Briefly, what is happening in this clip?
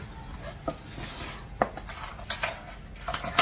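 Kitchen utensils and bowls being handled on a counter.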